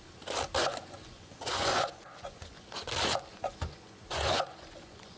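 Large kitchen knife shredding a head of cabbage on a wooden cutting board: five slow strokes, each a crunch through the leaves ending in a tap of the blade on the board, about one stroke a second.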